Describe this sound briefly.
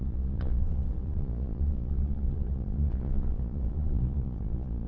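A car driving along a city road.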